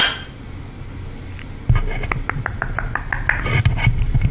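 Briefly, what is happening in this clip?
Male Eclectus parrot's beak clicking against a microphone.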